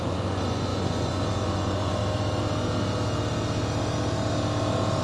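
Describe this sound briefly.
Five-axis CNC stone bridge saw running with a steady low hum.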